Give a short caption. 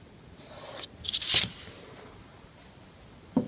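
A red coloured pencil drawn along a plastic ruler across card.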